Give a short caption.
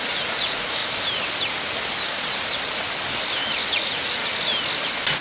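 Steady rain falling.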